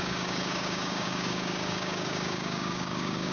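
An engine running steadily: an even hum with a hiss over it.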